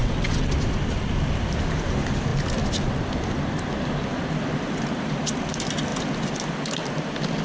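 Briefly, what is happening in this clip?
Steady rushing outdoor noise with a low rumble, and scattered light clicks and taps from handling a freshly caught skipjack herring and the fishing tackle.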